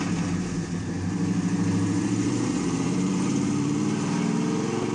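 Fourth-generation Camaro SS V8 running on a chassis dyno: a steady, loud exhaust note with a pulsing low end, its pitch creeping up a little about three and a half seconds in.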